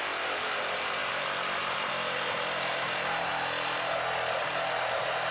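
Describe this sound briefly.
Reciprocating saw (Sawzall) cutting into a wooden subwoofer box.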